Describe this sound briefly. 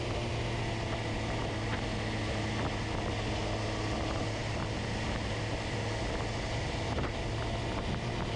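Yamaha YZF-R6 inline-four engine running steadily at cruising revs.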